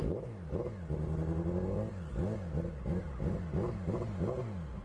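Motorcycle engine revved in about ten quick blips, one rev held for about a second near the start, over another motorcycle engine idling steadily.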